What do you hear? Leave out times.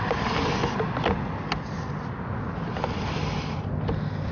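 Sewer inspection camera being pulled back through a cast-iron drain line: a steady low mechanical hum with a few sharp clicks and knocks.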